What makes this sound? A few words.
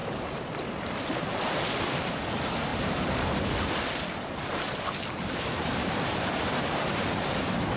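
waves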